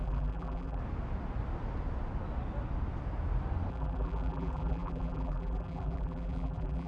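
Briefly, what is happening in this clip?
Steady low rumble of city road traffic, with faint indistinct voices in the background.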